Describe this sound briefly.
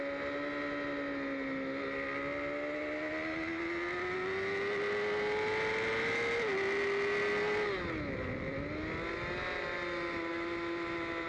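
BMW S1000RR's inline-four engine running hard under the rider, with steady wind rush. Its note climbs and drops several times as it is shifted up and down.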